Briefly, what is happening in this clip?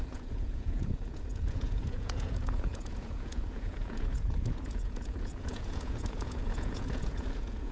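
Wind buffeting a GoPro's microphone while riding a mountain bike, a steady heavy rumble. Over it comes a scatter of small clicks and rattles from the bike and its tyres on a dirt trail.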